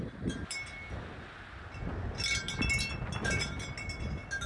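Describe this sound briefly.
Wind chimes ringing in irregular, scattered strikes in gusty wind, with wind rumbling on the microphone in pulses.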